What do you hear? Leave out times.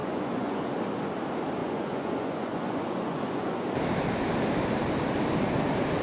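Class III–IV whitewater rapids rushing steadily over rocks, a dense continuous roar of river water.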